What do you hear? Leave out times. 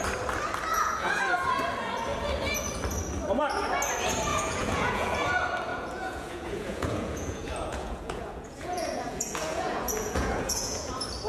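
Sounds of a youth basketball game in a gym: the ball bouncing on the hardwood court amid players running and shouting, with voices from the sidelines, all echoing in the hall.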